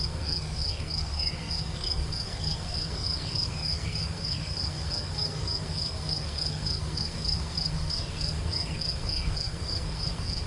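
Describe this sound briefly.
Crickets chirping in a steady, evenly pulsed high trill, with short scattered bird chirps and a low rumble underneath.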